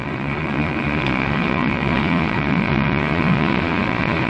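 SNCF 060 DB diesel locomotive running at idle: a steady rumble with a faint steady high tone over it.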